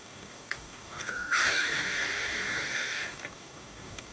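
A sharp click, then a cordless drill-driver with a T20 Torx bit runs for about two seconds, backing a screw out, and stops.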